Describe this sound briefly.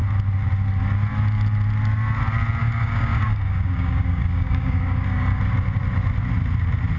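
Snowmobile engine running steadily at trail speed, heard from on board, its pitch wavering a little up and down with the throttle.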